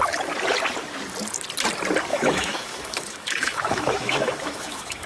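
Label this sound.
canoe paddle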